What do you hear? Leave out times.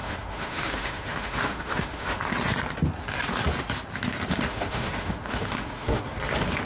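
Rustling of a folded thin fabric drawstring bag being unfolded and shaken out by hand, in short irregular rustles.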